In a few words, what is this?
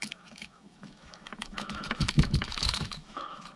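fishing pliers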